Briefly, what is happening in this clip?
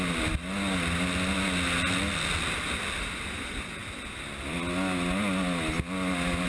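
Honda CRF250R's single-cylinder four-stroke engine at full race pace, revving up and dropping back again and again as the rider works the throttle and gears. A constant rushing noise runs under it, and several sharp knocks break in along the way.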